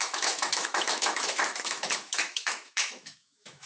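A small audience clapping. The applause is dense for about three seconds, then thins to a few scattered claps and stops.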